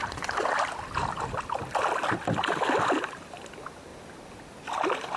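Small largemouth bass splashing and thrashing at the surface as it is reeled in to the side of a kayak, in irregular bursts over the first three seconds, with one more short splash about five seconds in.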